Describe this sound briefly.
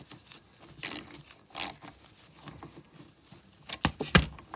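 Small ratchet wrench clicking in short runs as the carburettor's mounting bolts are tightened onto the intake manifold.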